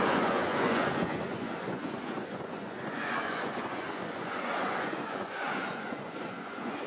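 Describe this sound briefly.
Electric freight train of intermodal container wagons passing through at speed, its wheels clattering over the rails.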